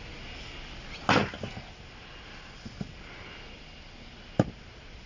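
Firewood being split by hand with an axe: one loud, sharp crack of the axe biting into a log about a second in, then lighter wooden knocks further on as the logs are handled.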